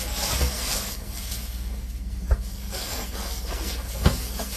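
Plastic shopping bag rustling as clothes are shaken out and handled, with a few short knocks, the sharpest about halfway through and near the end.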